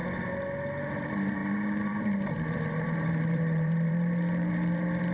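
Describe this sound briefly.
Alfa Romeo 155 race car's engine heard from inside the cockpit, running hard around a circuit.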